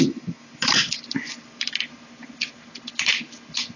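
Irregular small clicks and taps of a screwdriver being picked up and its tip prying at the plastic gear housing of a slow juicer's motor, the loudest near the start and about a second in, over a faint steady low hum.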